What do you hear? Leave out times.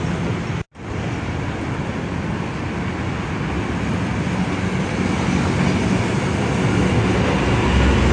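Street traffic passing close by: heavy diesel trucks and motorcycles driving past.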